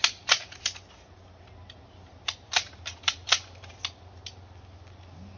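A series of sharp metallic clicks and clacks from a 12-gauge ATI Bulldog shotgun being handled and worked: three about half a second in, then a quick cluster of about six around two and a half to three and a half seconds in, with a few fainter ticks after.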